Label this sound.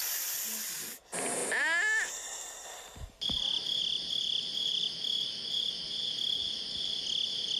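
cricket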